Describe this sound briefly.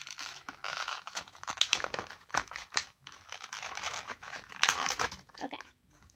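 Plastic wrapper of a Tsum Tsum mystery pack crinkling and crackling as it is handled and torn open by hand.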